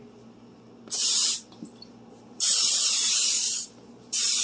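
Aerosol cooking spray hissing from a can in three bursts, short, long, then short, as a metal loaf pan is greased.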